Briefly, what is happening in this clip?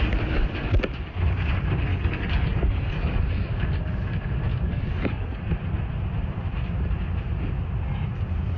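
Automatic tunnel car wash heard from inside the car: a steady low rumble of the wash machinery and spray.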